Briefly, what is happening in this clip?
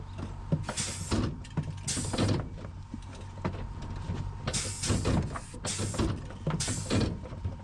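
Repeated clanks and rattles of a metal sheep-handling crate and its gates as hoggets are run through for scanning, over a steady low hum.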